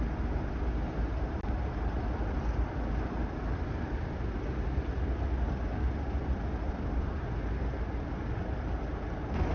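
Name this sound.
outdoor ambience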